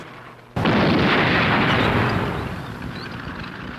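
A single heavy blast, like a cannon shot or shell explosion, starting suddenly about three-quarters of a second in and dying away slowly over the next two seconds or so.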